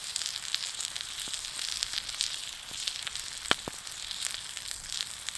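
Two beef steaks sizzling in a frying pan over a campfire: a steady hiss with scattered small pops of spitting fat, and one sharp pop about two thirds of the way through.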